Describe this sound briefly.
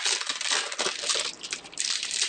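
Foil wrappers of Panini Prizm Fast Break basketball card packs being torn open and crinkled by hand, with cards shuffled out and stacked: a continuous loud crinkling that comes and goes with brief pauses.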